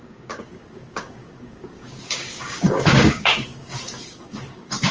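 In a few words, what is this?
handling noise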